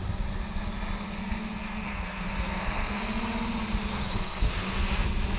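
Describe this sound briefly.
Electric motors and propellers of a small multirotor drone humming in flight, with a low wind rumble.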